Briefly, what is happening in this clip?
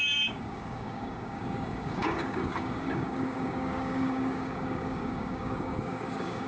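Diesel engines of a JCB backhoe loader and a JCB tracked excavator running steadily at work.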